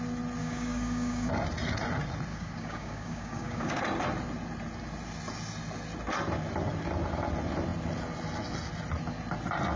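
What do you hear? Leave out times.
JCB JS205 tracked excavator's diesel engine running steadily under digging load, with repeated irregular scraping, knocking and crunching as the bucket digs into rocky soil.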